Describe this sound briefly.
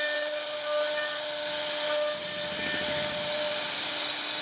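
CNC router spindle whining steadily as its cutting bit carves a wooden door panel, with the hiss of the wood being cut.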